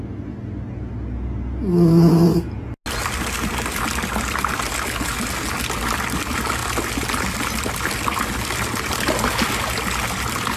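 A golden retriever lets out one short, pitched vocal yawn about one and a half seconds in. Then comes a steady, dense sound of water splashing and sloshing as a dog wades into a swimming pool.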